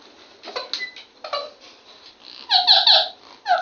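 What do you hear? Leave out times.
Rose-ringed (Indian ringneck) parakeets calling.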